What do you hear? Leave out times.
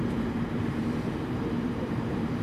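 Steady engine drone with a constant hum, over a low rumble of wind on the microphone.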